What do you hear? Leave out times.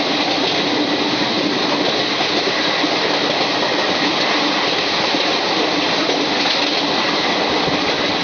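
Train running at speed, heard from inside the carriage: a loud, steady rush of wheels on rail with a steady low hum and occasional clicks of the wheels over the track.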